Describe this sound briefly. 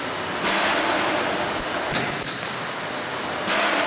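Basketball bouncing on a hardwood gym floor during a dribbling and pull-up jump-shot drill, each bounce echoing around the large gym.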